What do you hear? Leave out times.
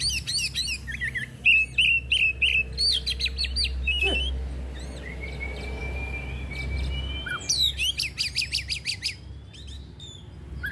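Oriental magpie-robin singing loudly and without pause.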